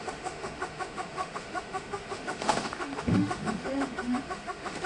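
A hen clucking in a rapid, even rhythm, with one sharp knock about two and a half seconds in.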